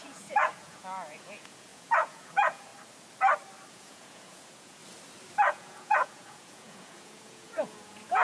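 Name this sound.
dog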